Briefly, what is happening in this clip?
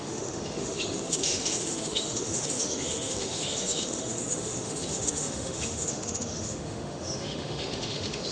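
Outdoor nature ambience.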